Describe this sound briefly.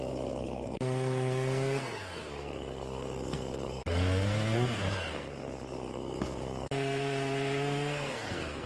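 Motorised pole saw run in about five short full-speed bursts while cutting branches, each burst starting suddenly and winding down with a falling pitch when the trigger is released.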